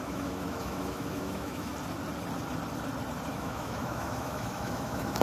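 Steady rushing of river water flowing past, with two short clicks near the end.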